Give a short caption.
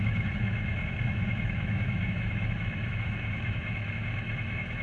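Motorcycle engine running steadily while riding in a large group of motorcycles, with heavy wind rumble on the microphone.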